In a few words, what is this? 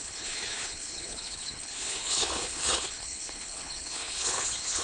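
slurping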